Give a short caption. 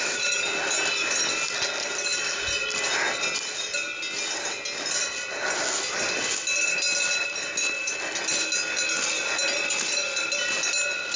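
Many cowbells on the necks of a grazing herd of cows, ringing and clanking together in a continuous, overlapping jangle.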